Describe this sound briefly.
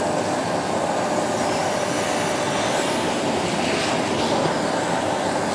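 Parkside Performance PPWD 30 A1 workshop wet-and-dry vacuum running at full suction, its bare stainless steel tube pulling up a pile of wood shavings.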